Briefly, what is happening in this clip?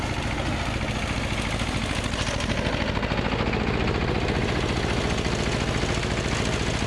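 Small single-cylinder diesel engine running steadily, driving a paddy thresher as bundles of rice stalks are fed into its drum.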